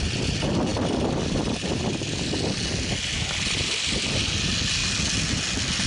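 Zip-line trolley rolling along the steel cable with a steady rumble, mixed with wind rushing over the microphone; the hiss grows louder about two and a half seconds in.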